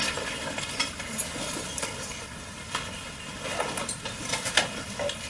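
A room of people writing quietly: scattered small taps and rustles of pens and paper over steady room noise.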